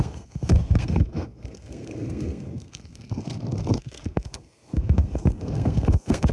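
Clear plastic wallet and laminated picture cards being handled close up: irregular, loud crinkling and rustling with sharp crackles.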